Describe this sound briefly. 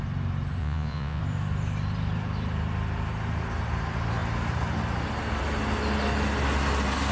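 Old car engines running.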